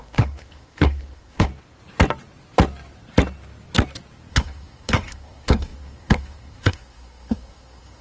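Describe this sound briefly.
A bamboo pole rammed repeatedly down into the soil at the foot of a bamboo stake, tamping it in.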